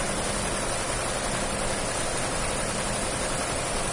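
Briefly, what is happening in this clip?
Multi-head computerized embroidery machine running: a loud, steady mechanical din from its row of needle heads.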